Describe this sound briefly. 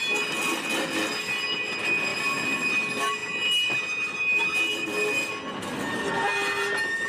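Steel wheels of a slow-moving electric railcar and its trailing baggage car squealing on curved track.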